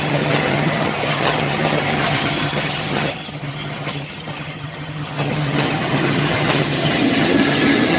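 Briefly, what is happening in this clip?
Loaded container freight train rolling past through a curve on a climbing grade.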